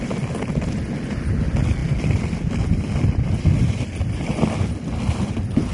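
Dog sled moving over packed snow behind a three-dog team: steady scraping of the sled on the snow, with the dogs' footfalls.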